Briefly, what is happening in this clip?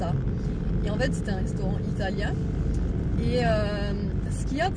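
Steady low rumble of road and engine noise inside a moving car's cabin, with a woman's voice talking in snatches over it.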